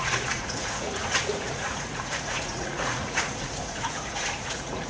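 Tap water running into a bowl in a stainless steel sink while handfuls of watercress are swished and lifted out, with frequent small splashes and drips over a steady hiss of water.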